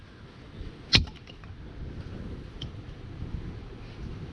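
A single sharp chopping blow about half a second in splits a piece of firewood on a log chopping block, followed by a few faint knocks of wood pieces. Another chop lands right at the end, over a steady low background rumble.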